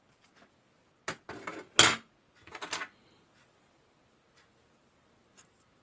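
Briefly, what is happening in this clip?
Hard plastic parts of a snap-together model airliner and its display stand being handled, in about five short bursts of clattering and rubbing.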